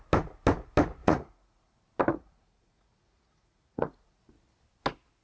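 Hammer tapping small nails into a wooden Langstroth beehive frame. Five quick taps come about three a second, then three single taps spaced out over the following seconds.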